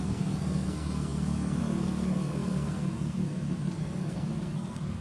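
A motor vehicle's engine running with a steady low hum that starts abruptly and slowly fades in the second half.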